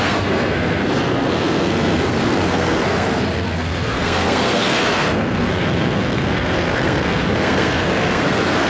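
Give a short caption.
Single-engine propeller plane in flight with its door open: a loud, steady rush of air mixed with engine and propeller noise.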